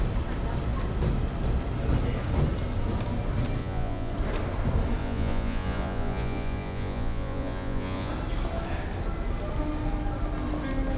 From the station platform, Through the hall, To the direction of the station exit, From the new station to the old station
Central District, Taichung City, Taiwan, 22 March